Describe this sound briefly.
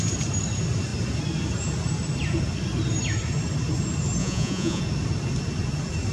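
Steady low rumbling outdoor background noise.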